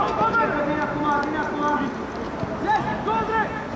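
Footballers' voices shouting and calling to each other across the pitch during play, loudest right at the start and again about three seconds in.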